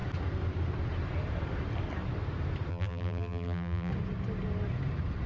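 Steady low rumble of a car on the move, heard from inside the cabin, with faint voices.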